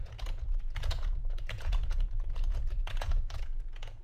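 Typing on a computer keyboard: a quick, irregular run of keystrokes, with a steady low hum underneath.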